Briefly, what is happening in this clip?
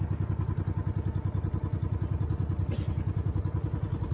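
Outrigger boat's engine running steadily under way, a low, rapidly pulsing drone that holds even throughout.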